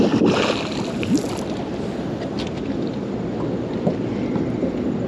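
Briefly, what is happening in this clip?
Small boat on the water: a steady low rumble of water and hull noise.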